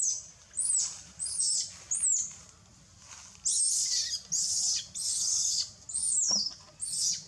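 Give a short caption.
Baby macaque screaming in distress.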